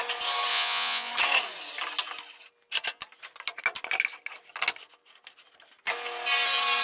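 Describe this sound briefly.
Table saw spinning a thin-kerf 7-1/4-inch circular saw ripping blade, cutting boards in several passes. A steady motor and blade whine rises as the blade bites into the wood.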